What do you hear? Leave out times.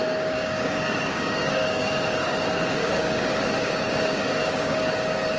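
Vax carpet washer's motor running steadily, a high even whine over a rush of suction air, as its hand tool is worked over stair carpet.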